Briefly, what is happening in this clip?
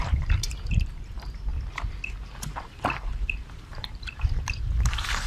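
Hands sloshing and splashing water in a plastic basin while handling fish, with irregular small splashes and drips.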